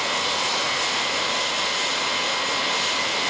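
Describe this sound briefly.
Boeing 707 (CC-137) Pratt & Whitney JT3D turbofan engines running at taxi power: a loud, steady jet rush with a high, constant whine on top.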